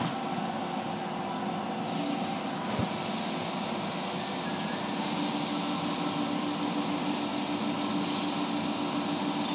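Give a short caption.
Automatic car wash machinery running in the wash bay, heard through the glass of a viewing window: a steady motor or pump hum under the hiss of water spraying.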